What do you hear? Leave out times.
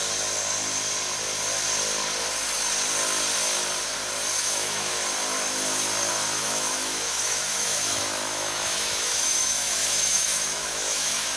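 Twin turboprop engines of a DHC-6 Twin Otter running steadily at idle while the aircraft stands on the ground, a low propeller drone under a constant high turbine whine.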